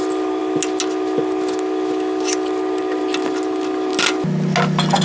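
Metal spring clamps clicking and snapping as they are squeezed open and clipped onto glued plywood and a melamine-faced board, a dozen or so short clicks with the sharpest snap about four seconds in. Under them runs a steady hum of held tones that drops in pitch about halfway through.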